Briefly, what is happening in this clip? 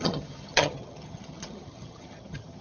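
Engine compartment side door of a Komatsu WA600-8 wheel loader being unlatched and swung open: a string of metallic clicks and clunks.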